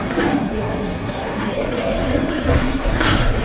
Biet Yisrael, Jerusalem - Children studying in Cheder
A small alley. Sound from window of children studying in Cheder and while glazier is crumbing a broken window above. Uploaded by Josef Sprinzak.
March 2015